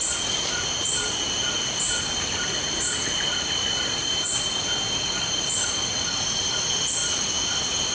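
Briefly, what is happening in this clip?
Steady insect drone at several high pitches.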